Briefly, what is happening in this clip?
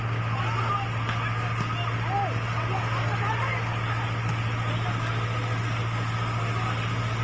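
Outdoor volleyball rally: voices of players and spectators over a steady low mechanical hum, with a few sharp knocks of the ball being struck.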